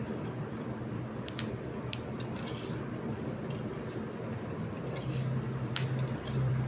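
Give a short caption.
Peanuts being dry-roasted and stirred with a spoon in a pan: irregular clicks and scrapes of the spoon and the nuts against the pan, a few of them louder, over a steady low hum.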